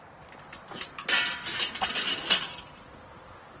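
Black enamelled metal lid of a kettle grill being swung open, with a scraping, rattling metal sound starting a little over a second in and a sharp knock about a second later.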